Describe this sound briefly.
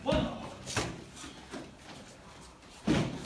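Practice weapons striking against a shield during sparring.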